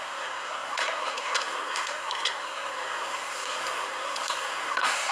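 Scattered light clicks and taps of plastic toy pieces being handled, a handful spread across a few seconds, over a faint steady hum.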